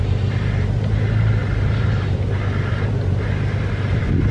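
Power-adjust motor of an aftermarket Most Plus tow mirror on a Ford F-150 whirring in four or five short spells, with brief pauses, as the mirror glass is driven in different directions, over a steady low hum.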